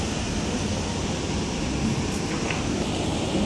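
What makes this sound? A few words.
wind noise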